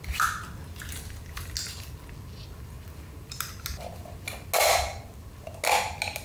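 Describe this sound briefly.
Unboxing handling noise: scattered rustles, clicks and light knocks of plastic packaging, cable and a small plastic device being handled.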